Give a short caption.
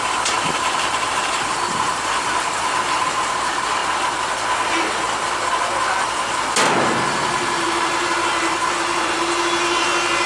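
Lincoln Continental convertible's engine running as the car is driven down off a trailer ramp.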